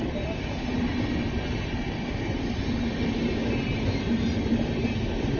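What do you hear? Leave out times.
Passenger coaches of an express train rolling past close by, a steady, continuous rumble of wheels on rail.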